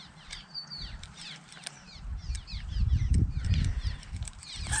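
Wild birds chirping and calling, with many short falling chirps and an occasional clear whistled note. A low, uneven rumble comes in about two seconds in and peaks midway, and a sharp click sounds near the end.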